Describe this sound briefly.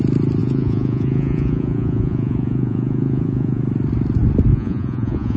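Oil-cooled 140cc pit bike engine running as the bike is ridden away and back again.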